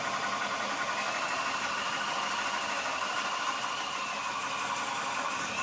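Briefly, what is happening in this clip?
Corded electric drill turning an adjustable circle cutter through a wooden board, running steadily at full speed with a wavering whine.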